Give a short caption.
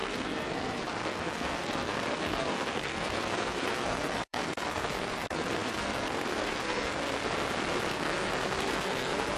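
Wind rushing over the microphone of a camera mounted on a sport motorcycle at riding speed: a loud, steady hiss with the bike's engine buried underneath.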